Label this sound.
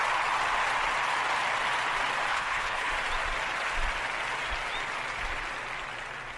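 applause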